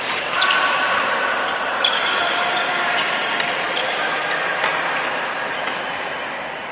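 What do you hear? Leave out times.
Badminton rackets hitting shuttlecocks across several courts, irregular sharp pops, with short squeaks of court shoes on the floor and a background hubbub of voices.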